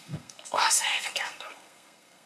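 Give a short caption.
A small wooden match struck on its box.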